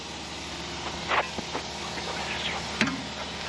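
Wrench and tools clinking against a car's front suspension, with a few sharp metallic knocks, over a steady mechanical hum.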